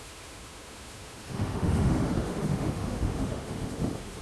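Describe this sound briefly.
Steady rain.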